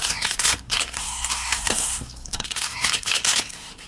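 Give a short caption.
Rapid, irregular clicking of many camera shutters.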